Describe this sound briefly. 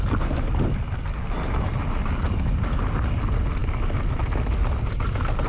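Transition Spire enduro mountain bike ridden fast down a loose, dry dirt trail: wind buffeting the action-camera microphone, tyres rolling and sliding over dirt and stones, and frequent knocks and rattles from the bike over rough ground.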